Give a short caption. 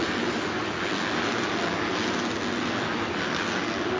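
Several supercross motorcycles (250-class four-strokes) running around the track, their engines blending into one steady drone.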